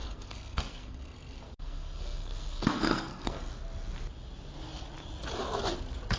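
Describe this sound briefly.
BMX bikes ridden over a brick planter ledge and pavement: several sharp knocks as wheels strike and land on the ledge, over a low rumble of tyres and wind on the microphone.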